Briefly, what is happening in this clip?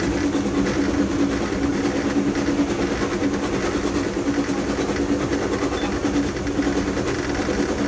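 Passenger train running at steady speed, heard from on board: a continuous rumble and hum of the moving train.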